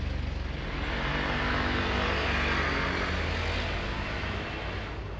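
A motor vehicle going by close to the microphone: a steady low engine hum under a rushing noise that swells to a peak about halfway through and then fades.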